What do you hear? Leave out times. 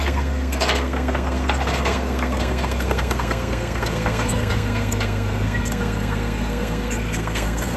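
Heavy diesel engine of earthmoving machinery running steadily.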